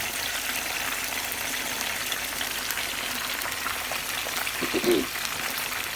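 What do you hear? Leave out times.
Masala-coated fish fillets shallow-frying in hot oil in a pan: a steady sizzle.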